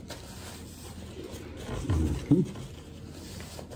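Eating sounds at a table: soft rustling as a paper napkin is handled and wiped across the mouth, with chewing, and a brief low voiced sound about two seconds in.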